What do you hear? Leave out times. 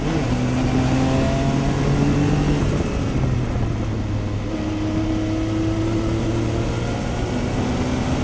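Porsche 956's twin-turbo flat-six heard from inside the car at racing speed. The engine note climbs and drops back at each upshift several times.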